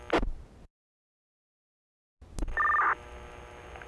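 Two-way fire radio channel: a short burst of squelch noise, a gap of dead silence, then a click and a brief two-tone beep as a radio keys up, followed by steady open-channel static hiss.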